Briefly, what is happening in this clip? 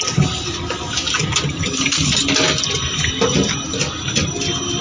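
Wheat grain being washed in a plastic tub of water: irregular splashing and sloshing as the soaked grain is stirred by hand and with a wooden stick.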